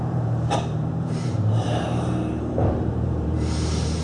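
Forceful, hissing breaths of Goh Cho Kun Sam Chien (Sanchin) kung fu breathing through the nose and mouth: a short sharp breath just under a second in, then two longer breaths, over a steady low hum.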